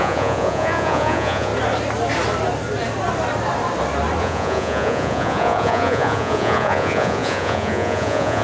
Spartis, Kalamata, Grèce - Sound travelling inside the market